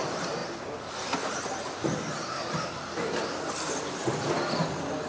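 Several radio-controlled stadium trucks racing on a dirt track: a steady din of motors and tyres, with scattered sharp clacks and knocks.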